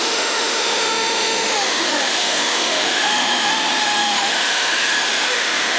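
A Grizzly G1015 knife grinder's motor and a shop vac run together, the vacuum pulling air through the grinder's dust-collector box with a steady rush. About two seconds in, a motor hum slides down in pitch as it spins down, while the vacuum's rush carries on.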